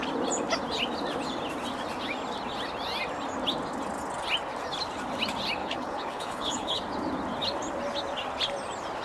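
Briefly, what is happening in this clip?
Small birds chirping in many short, high notes, mixed with soft clucking from a family of California quail feeding on seed, over a steady background hiss.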